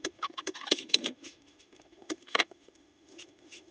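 Rattling and quick clicks of wiring and small plastic connectors being handled and worked loose inside an opened Betamax VCR. A flurry of clicks comes in the first second and a half, then two sharper clicks a little past the middle.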